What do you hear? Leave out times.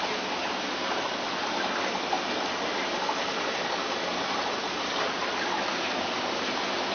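Water running steadily into aquaponics fish tanks, with a few faint ticks.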